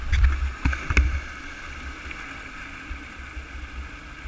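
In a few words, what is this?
splash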